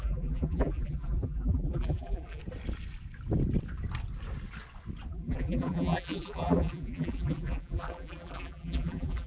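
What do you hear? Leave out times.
Wind buffeting the microphone in a steady rumble, with small waves slapping and knocking against an aluminum boat hull.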